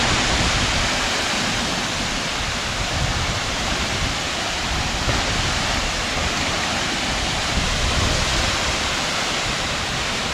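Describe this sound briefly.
Birthi waterfall pouring onto rock: a steady, unbroken rush of falling water.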